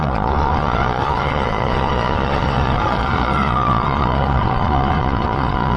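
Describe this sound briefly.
Busy city street traffic noise.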